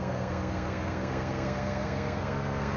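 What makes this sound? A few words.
paramotor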